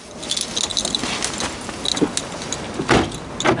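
Rummaging in an open car boot: scattered light metallic jingling and clicks, then two heavy thumps about half a second apart near the end.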